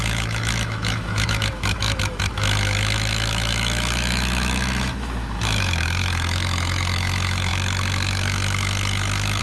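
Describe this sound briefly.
A tractor's diesel engine running hard through a short open vertical exhaust stack, a loud, steady, low-pitched drone that shifts in pitch a few times. It is pouring thick black smoke from the stack, a sign of heavy fuelling under load.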